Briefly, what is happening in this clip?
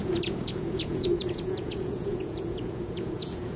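Hummingbirds at a feeder giving many quick, high chip calls and squeaks over a steady low hum.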